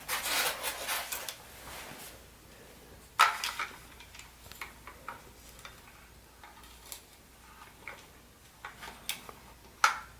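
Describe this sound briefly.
Unpacking noise: a cardboard box and a foam tray scraping and rubbing in a run of noisy bursts.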